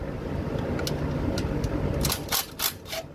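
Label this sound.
power ratchet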